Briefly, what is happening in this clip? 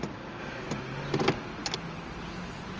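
2000 Mitsubishi Dion's 2.0-litre GDI engine idling, heard as a steady low hum from inside the cabin, with a number of sharp clicks and three short high beeps.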